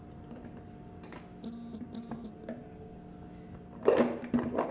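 Plastic pull-cord vegetable chopper being loaded with carrot chunks and handled on a kitchen counter. Light clicks and knocks come first, then a louder burst of rattling and knocking about four seconds in, over a faint steady hum.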